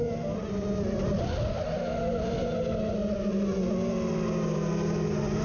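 Freestyle drone's electric motors and propellers whining, heard from the drone's onboard camera. The pitch drops sharply right at the start as the throttle comes off, then holds lower and wavers slightly.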